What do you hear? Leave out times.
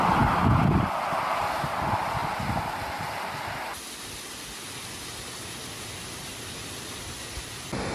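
A steady rushing noise that changes abruptly several times as one stretch gives way to the next.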